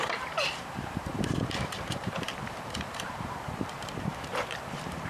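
Hard plastic wheels of a toddler's tricycle rolling over a concrete sidewalk: a low, uneven rumble with scattered clicks and knocks.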